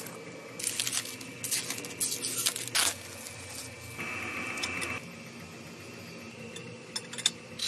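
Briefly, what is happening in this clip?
Hand tools and metal motorcycle parts being handled and fitted: scattered clinks, scrapes and sharp knocks.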